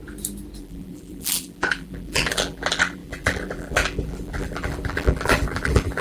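Small hand screwdriver driving a screw into a black plastic battery tray: faint, irregular light clicks and ticks, beginning about a second in.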